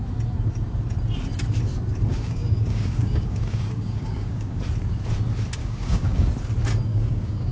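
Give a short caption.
Steady low rumble of road and engine noise inside a moving car's cabin.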